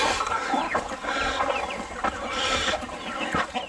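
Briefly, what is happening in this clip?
A flock of chickens clucking and chirping softly, many short overlapping calls.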